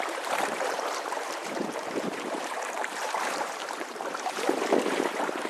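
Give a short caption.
River water lapping and splashing against a rocky bank in a steady wash, with fine crackling splashes throughout.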